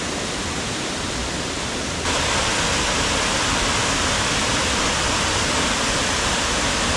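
Steady rush of water cascading over tiered limestone falls into pools, growing louder and brighter about one and a half seconds in.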